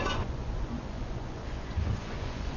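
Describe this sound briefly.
Chopsticks scraping a stir-fried dish off a stainless steel tray into a glass bowl.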